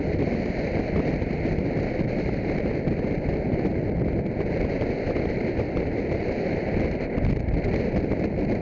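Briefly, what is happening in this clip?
Motorcycle riding at steady speed: a loud, continuous rush of wind buffeting the microphone, with the bike's running noise mixed in underneath.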